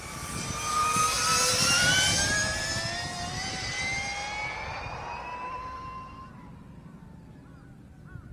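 Mugen Shinden Roku electric racing motorcycle's motor whining as it accelerates out of a corner, its pitch rising steadily. It is loudest as it passes about one and a half seconds in, then fades as the bike rides away.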